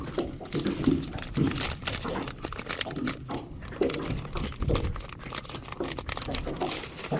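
Close handling noise from fishing lures being sorted through to change colour: irregular rustling with many sharp clicks.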